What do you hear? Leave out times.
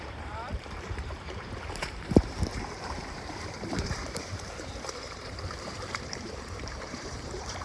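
Small sea waves washing and lapping around rocks, with a steady low rumble of wind on the microphone.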